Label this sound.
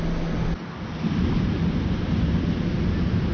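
subway train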